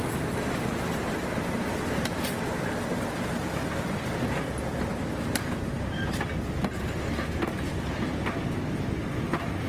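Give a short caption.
Diesel locomotive with its engine running as a steady rumble that grows louder as it approaches.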